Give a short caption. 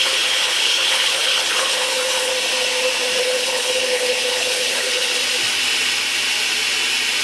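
Electric countertop blender with a glass jar running at steady speed, puréeing onions and garlic with a little oil into a sofrito.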